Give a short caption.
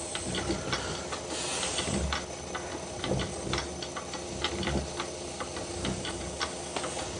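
Electric lathe motor on a variable frequency drive running at low speed and turning its V-belt pulley and belt.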